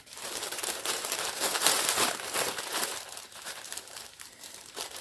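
Small plastic bags of diamond-painting drills crinkling as they are handled, a dense rustle that is loudest about two seconds in and fades towards the end.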